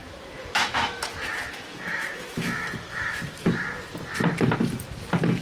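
A heavy stone grinding roller thudding down on garlic cloves and shallots against a stone grinding slab, crushing them, with sharp knocks about half a second in. A bird calls about five times in a row in the middle.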